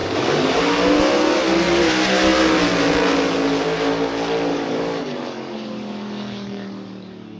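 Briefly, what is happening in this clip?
Pro Stock drag-car V8 running at close range.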